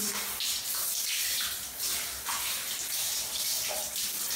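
Water from a handheld shower spraying onto a wet golden retriever's coat and the shower floor, coming in uneven splashy surges as the fur is rubbed.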